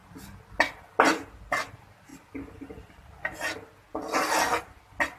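Steel spatula scraping and stirring gram flour (besan) as it roasts in ghee in a kadhai on low heat. It comes as a series of separate short scrapes, one every second or so, with one longer scrape a little after four seconds in.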